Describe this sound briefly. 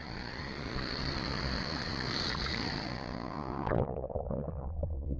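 Sea water rushing and splashing close around a GoPro in the surf.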